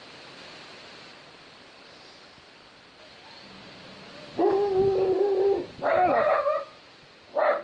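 A dog whining and yelping: three drawn-out pitched calls in the second half, the first held steady for about a second, the second dropping in pitch as it ends. A steady hiss of wind on the microphone lies underneath.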